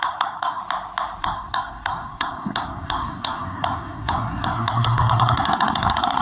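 Homemade Pi Polonez pulse-induction metal detector's speaker ticking at its threshold: sharp clicks about three a second at first, coming faster in the second half.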